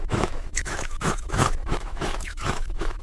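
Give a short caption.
Close-miked crunching of matcha-coated ice being bitten and chewed: a dense, unbroken run of sharp cracks and crackles, along with chopsticks scraping and digging into the frozen ice in the tray.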